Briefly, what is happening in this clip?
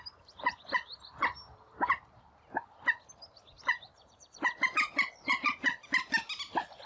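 Common moorhen fighting call: short clucking notes repeated in rapid series, in bouts separated by brief gaps, with scattered single notes between them.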